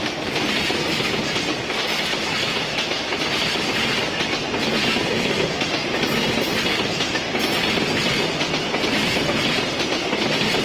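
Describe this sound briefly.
Container flat wagons of a JR Freight freight train rolling past at speed: steady wheel-on-rail rumble with repeated clacking as the wheels cross rail joints.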